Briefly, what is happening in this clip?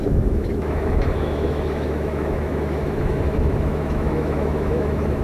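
Low, steady engine hum of heavy machinery running at the rocket's rail transporter-erector, with faint voices of the pad crew.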